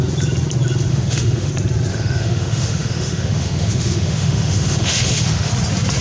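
An engine running steadily, giving a continuous low hum.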